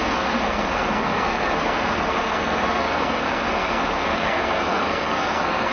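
Railway locomotive running, a steady loud rumble and hiss that cuts off suddenly near the end.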